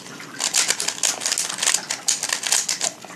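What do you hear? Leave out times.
Plastic 3x3 speed cube being turned by hand: its layers clack in separate turns and quick flurries.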